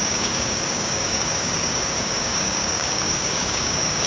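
Steady high-pitched drone of insects chirring without a break, over an even background hiss, with a few faint ticks.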